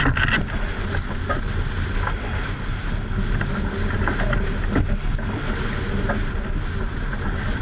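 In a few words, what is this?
wind and water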